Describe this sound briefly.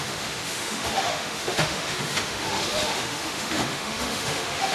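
Automated pouch case-packing and case-sealing line running.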